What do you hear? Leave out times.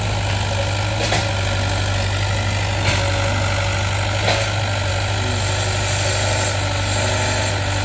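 Diesel engine of a tracked excavator running steadily with a low hum, with a few short knocks now and then.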